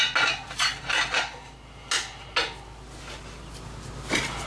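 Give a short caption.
Steel tire irons clinking, scraping and knocking against a motorcycle wheel rim as an old tire is levered off: an irregular string of sharp metallic clanks.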